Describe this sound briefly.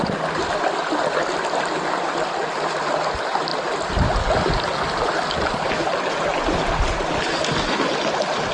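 Shallow stream rippling steadily over a stony riffle.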